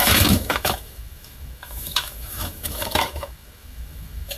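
Rustling and scuffing of foam packing peanuts and a small cardboard box being handled, loudest in the first second, then a few faint taps and clicks as a stack of trading cards and the box are handled.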